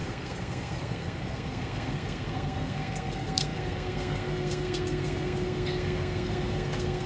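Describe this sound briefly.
Low steady drone of a passing container ship.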